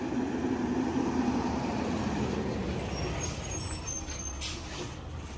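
A diesel bus running past close by on the road, its engine hum loudest in the first couple of seconds and then fading away.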